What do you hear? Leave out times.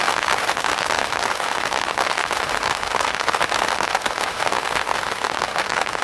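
Steady rain falling: a dense, even patter of countless small drop hits.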